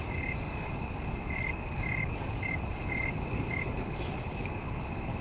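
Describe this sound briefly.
Night chorus of crickets: a steady high trill.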